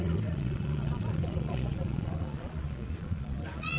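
Steady low engine hum and wind noise from a moving motorbike, with faint voices in the background. Near the end a long held tone begins.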